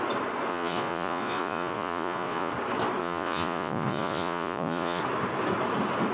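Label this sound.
fork on plate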